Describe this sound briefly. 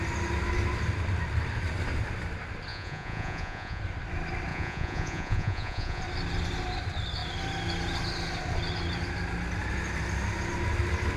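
Go-kart engine running under the driver, its pitch rising and falling with the throttle through the corners, with brief high tyre squeals at times.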